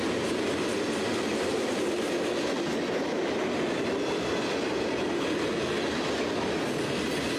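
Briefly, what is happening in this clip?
Freight train cars rolling slowly past close by: a steady rumble and clatter of steel wheels on the rails, with clickety-clack over the rail joints.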